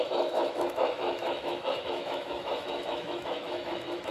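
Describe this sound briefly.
O-gauge three-rail model freight train running past, with a steady rumble and clatter of its wheels on the rails.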